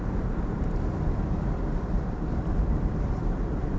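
Mazda MX-5 RF on the move, heard from inside the car: a steady low rumble of engine and road noise.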